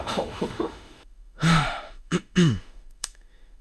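A person sighing twice in exasperation: two breathy exhalations, each falling in pitch, about a second apart. A couple of faint clicks fall between and after them.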